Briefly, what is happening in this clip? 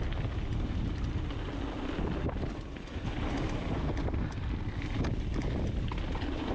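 Specialized Stumpjumper mountain bike ridden fast down a dirt trail: wind buffeting the helmet camera's microphone, tyres rumbling over the ground and the bike rattling and clattering, with a steady hum at times.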